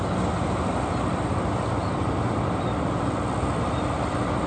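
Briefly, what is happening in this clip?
Engines of wooden fishing boats running steadily as they motor in through the surf, a low even drone over the wash of waves.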